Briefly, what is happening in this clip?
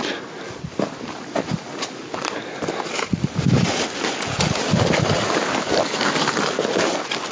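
Footsteps of a person hiking over sandstone, sand and gravel in a dry wash, with scattered crunches and brushing of scrub branches. A few louder knocks stand out.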